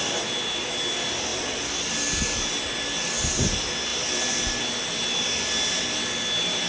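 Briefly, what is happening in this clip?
Dyson V10 cordless stick vacuum running steadily with a high motor whine as its cleaner head is pushed over carpet tiles.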